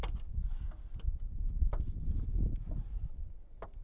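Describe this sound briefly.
Wind buffeting the microphone in a low, uneven rumble, with about six sharp clicks and scuffs from a person moving about on an asphalt-shingle roof.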